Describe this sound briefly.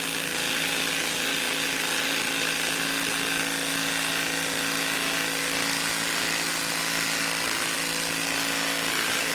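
Makita XWT11 cordless impact wrench hammering a 4-inch lag screw into a wooden stump.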